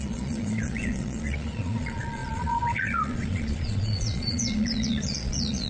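Small birds chirping, with a quick run of short, falling high chirps from about three and a half seconds in, over a steady low hum.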